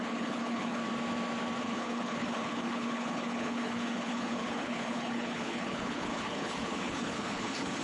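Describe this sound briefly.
TIG welding on a steel T4 turbo adapter with a Lincoln Square Wave TIG welder.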